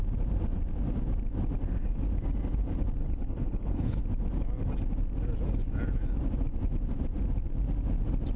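Steady low rumble of a vehicle on the move: engine and road noise.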